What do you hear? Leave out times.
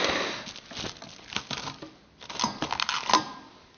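Plastic cling wrap crinkling in several bursts as it is handled and stretched over a stainless steel mixing bowl, with small clicks and taps in between.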